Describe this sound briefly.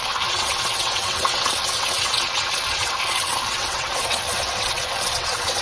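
Thin beef steak slices sizzling as they are laid into a hot pan of browning sugar.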